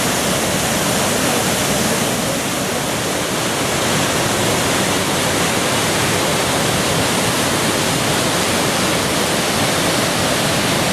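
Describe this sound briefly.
Large waterfall on the Athabasca River: heavy whitewater pouring over the falls and into a narrow rock gorge, a steady, dense rush of water noise with no pauses.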